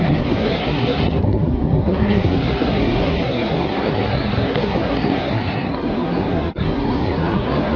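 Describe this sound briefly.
Loud airflow buffeting the jumper's body-worn camera microphone under an open BASE-jump parachute canopy. It is a steady wind rush with a few brief lulls.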